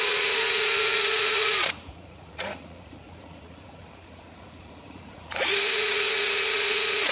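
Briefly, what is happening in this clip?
Cordless drill motor spinning up and running in spurts with a steady whine.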